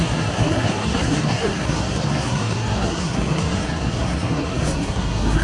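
Street ambience: a steady low rumble of traffic or an idling engine, with passers-by talking faintly here and there.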